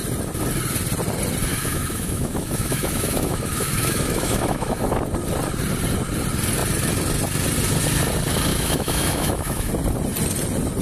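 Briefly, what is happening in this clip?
Motorcycle running along at a steady speed, its engine mixed with wind noise on the microphone.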